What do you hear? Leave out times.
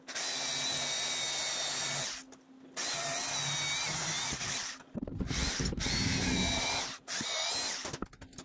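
Angle grinder cutting into the tube of an old bicycle frame, running in several long stretches broken by brief stops.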